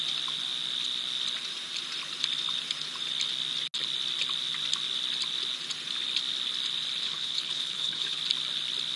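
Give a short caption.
Night insect chorus at an African waterhole: a steady, unbroken high-pitched trill that dips out briefly now and then.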